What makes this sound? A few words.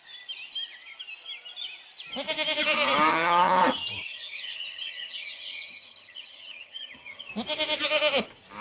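farm animals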